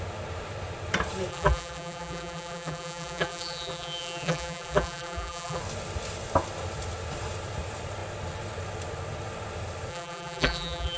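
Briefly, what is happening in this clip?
Minced garlic sizzling as it fries in oil in a nonstick frying pan, while a wooden spatula stirs and scrapes it and now and then knocks sharply against the pan.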